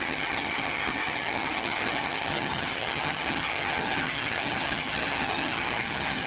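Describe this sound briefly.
A long freight train of mostly empty intermodal container flat wagons rolls past at speed behind a Class 66 diesel locomotive.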